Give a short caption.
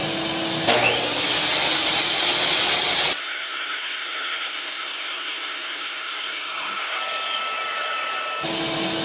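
Table saw running steadily with a motor whine while wood is fed through the blade along the fence.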